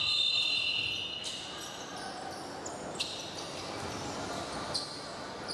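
A referee's whistle blown in one long, high blast, stopping play; it ends about a second in. After it, a few sharp knocks from a basketball bouncing on the hardwood court, echoing in the large gym.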